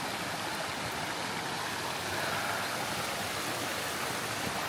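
Shallow rocky stream running over stones and small cascades, a steady sound of flowing water.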